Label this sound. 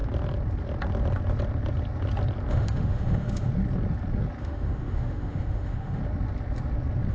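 wind noise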